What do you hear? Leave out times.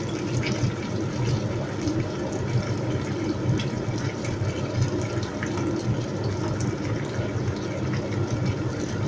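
Sauce bubbling steadily in a clay pot of chicken and mushrooms over a gas burner, with the flame's even hiss beneath.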